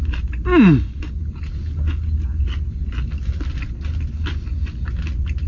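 A person chewing a mouthful of wrap close to the microphone: a string of small wet clicks and smacks. About half a second in comes one brief loud sound that slides down in pitch, over a steady low hum.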